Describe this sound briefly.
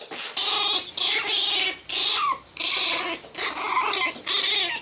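Miniature pinscher growling and barking in a string of about six short, angry outbursts.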